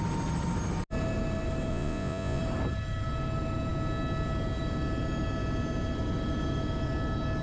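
Helicopter engine and rotor noise heard from inside the cabin in flight: a loud, steady drone with several steady whining tones over it. It cuts out for an instant about half a second in.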